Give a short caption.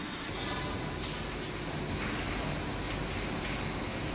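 Industrial machinery running steadily: a vacuum paddle dryer and its drive, a continuous mechanical noise with a steady hum.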